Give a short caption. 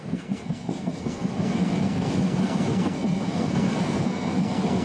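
Class 60 diesel locomotive hauling a loaded train of tank wagons.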